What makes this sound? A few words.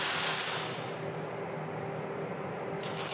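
MIG welder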